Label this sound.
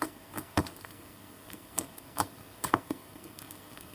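slime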